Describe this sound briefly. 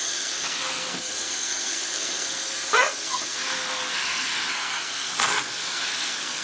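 Electrolux 725 vacuum cleaner running steadily: an even rush of air with a faint steady hum. A few sharp clicks and rattles break through.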